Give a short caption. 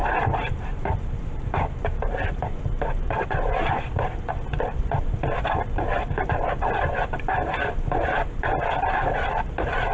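A spatula stirring condensed cream of chicken soup thinned with water in a mixing bowl: repeated wet scrapes and light knocks against the bowl, coming in quick runs with short pauses.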